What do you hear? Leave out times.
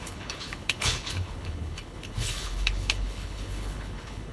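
Small precision screwdriver backing the screws out of a Samsung C3510 Genoa phone's plastic case: faint scattered clicks and scrapes of the tool on the screws and housing.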